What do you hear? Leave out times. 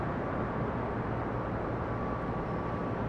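Steady background drone inside a concrete parking garage: an even low rumble with a faint, steady high hum running over it.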